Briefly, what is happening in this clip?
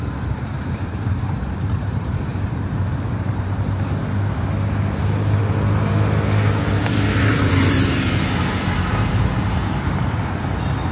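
Road traffic: a steady rumble of passing cars.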